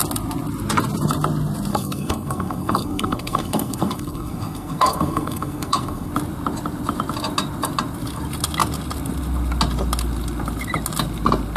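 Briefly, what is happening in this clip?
Budgerigar feeding in a ceramic bowl: irregular small clicks and taps of its beak picking at seeds and knocking the bowl, a few louder than the rest.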